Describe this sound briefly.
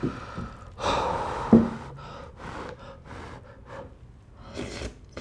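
Eating hot somen noodle soup with chopsticks: breathy blowing and slurping in separate bursts.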